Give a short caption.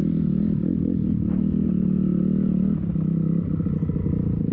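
250 dirt bike engine running steadily as it rides along a rough trail.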